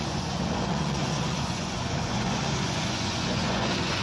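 Tatra 6x6 trial truck's diesel engine running under load as the truck climbs over a dirt mound, a steady low rumble that swells briefly near the end.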